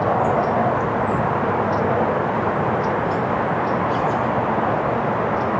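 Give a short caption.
Steady distant roar of outdoor background noise, with short high bird chirps scattered through it.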